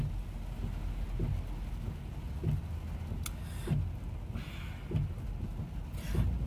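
Steady low rumble of road and engine noise inside a moving car's cabin, with faint short sounds recurring about every second and a single click a little past the middle.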